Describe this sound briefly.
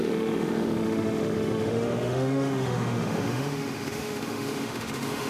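Several vintage two-stroke snowmobile engines running at once, holding steady revs that step up and down as the sleds pull away.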